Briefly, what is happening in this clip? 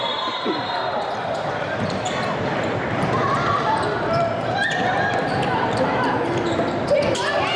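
Basketball being dribbled and bounced on a hardwood gym floor during play, with short high squeaks from sneakers, under a steady hubbub of voices from players and spectators in a large, echoing gym hall.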